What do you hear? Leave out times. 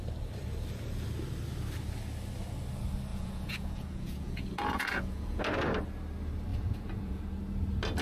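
Plastic and paper plates knocking, clinking and scraping in short, scattered knocks as they are taken out of a slide-out drawer and handled, over a steady low hum.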